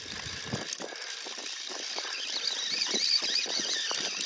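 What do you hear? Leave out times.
Fly reel drag whirring as a hooked trout runs and pulls line off the reel.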